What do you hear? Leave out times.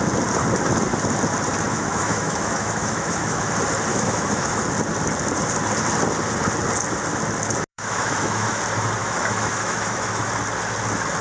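A steady rushing noise over the low, even hum of a sailboat's engine as the boat motors along.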